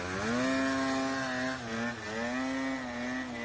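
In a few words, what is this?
snowmobile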